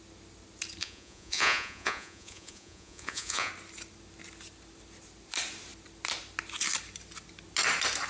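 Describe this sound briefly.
Plastic of a heart-shaped slime container being torn open and crinkled by hand.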